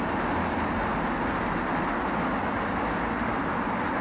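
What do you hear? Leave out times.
Steady background noise.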